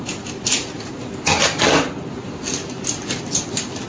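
A plastic toffee wrapper being worked open by hand, crinkling in short irregular crackles, with a louder crackle a little under two seconds in.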